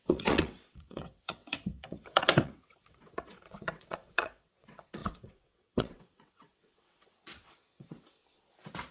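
Irregular clicks, knocks and thunks as an aftermarket side cover is handled and pushed into place over the bar and clutch of a Stihl 461 chainsaw, with a sharp knock about five and a half seconds in.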